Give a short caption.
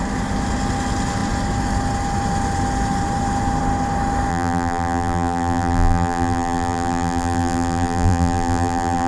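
Combine harvester running while cutting and threshing barley: a steady engine and machinery drone with a steady whine, growing louder as the machine draws nearer.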